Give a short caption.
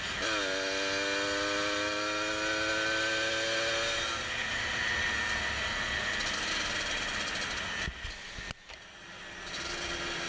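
Single-cylinder sport ATV engine under way on pavement, heard from the rider's seat.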